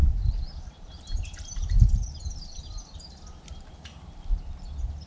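Small birds chirping and twittering in quick, high, down-slurred notes, busiest in the first half. Low gusts of wind buffet the microphone now and then.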